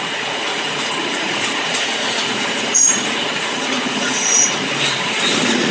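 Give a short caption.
Stick (arc) welding on a steel gate frame.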